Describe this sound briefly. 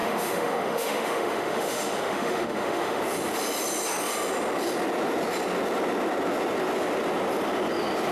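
R62 subway train pulling into an underground station, its wheels running and rattling over the rails in a steady rumble.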